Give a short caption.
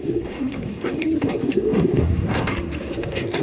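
Domestic pigeons cooing continuously, their low warbling coos overlapping. A few brief, louder bursts of rustling noise break in at intervals.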